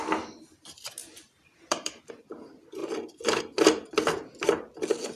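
Crisp fried onion flakes rustling and scraping as they are handled into a plastic spice grinder's cup. It is a run of short, irregular rasping strokes, thickest and loudest around the middle; the grinder's motor is not running.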